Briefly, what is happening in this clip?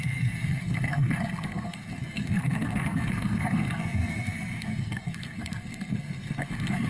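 Diver breathing underwater through a Third Lung hookah regulator.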